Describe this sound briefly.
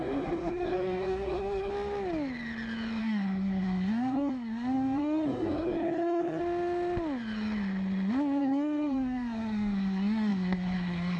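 Small two-stroke nitro glow engine of an HPI RS4 3 two-speed RC touring car, heard close up from a camera mounted on the car.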